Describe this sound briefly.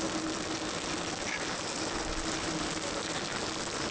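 Thick tomato-onion masala sizzling steadily as it fries on a tawa while it is being roasted down.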